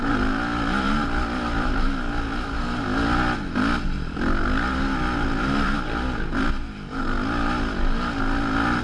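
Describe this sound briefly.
ATV engine running and revving up and down with the throttle as the quad climbs a rough dirt trail.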